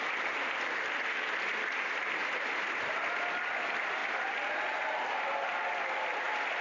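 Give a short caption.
Large crowd applauding steadily, with some voices calling out over the clapping.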